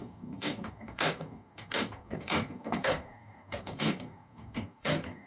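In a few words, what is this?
circuit breaker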